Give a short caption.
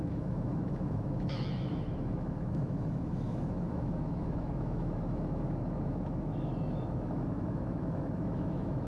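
Steady road and engine noise heard inside a moving car's cabin, loud and low.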